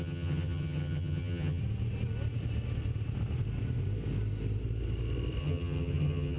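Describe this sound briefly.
Engine of a BMW RT touring motorcycle running at low town speed, a steady low hum, heard from a camera on its own fairing, with other motorcycles close by.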